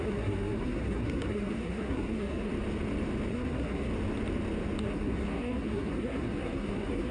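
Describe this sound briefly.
Yamaha XTZ125's single-cylinder four-stroke engine running steadily during a ride, with no clear revving or gear changes.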